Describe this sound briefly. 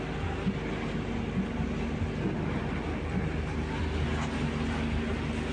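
A steady engine running with an even, low hum.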